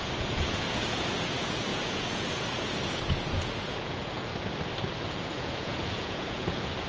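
Steady, even rushing hiss with a few faint ticks and soft low thumps, cutting off abruptly near the end to a much fainter hiss.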